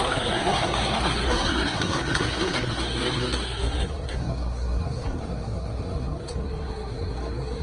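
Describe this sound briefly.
Excavator-mounted Orsi TPF forestry mulcher, its spinning rotor shredding tree branches, over the excavator's diesel engine running under load.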